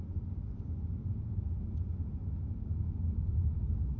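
Steady low rumble of a car's engine and tyres on the road, heard from inside the cabin while driving at a constant speed.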